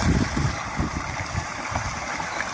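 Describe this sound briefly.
Sheet-water spouts set in a stone wall pouring into a pool, a steady splashing of falling water.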